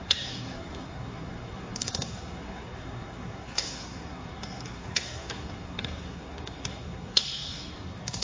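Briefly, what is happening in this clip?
Ratcheting torque wrench tightening the cross-bolt nuts of a bulls-eye sight flow indicator in stages toward 5 foot-pounds.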